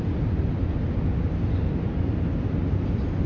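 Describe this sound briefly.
Steady low-pitched rumble of engine and airflow noise inside the cabin of an Airbus A380 airliner, even in level throughout.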